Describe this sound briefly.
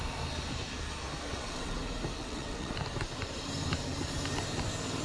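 Yamaha MT-07's parallel-twin engine running under a rider at road speed, mixed with steady wind rush over the camera microphone, as the bike slows from about 54 to 35.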